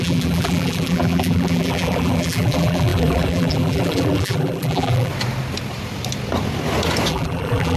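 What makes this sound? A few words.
car engine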